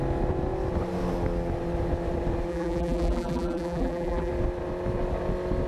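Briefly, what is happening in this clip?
Motorcycle engine running at a steady cruise, its note rising and falling a little, with wind noise on the microphone.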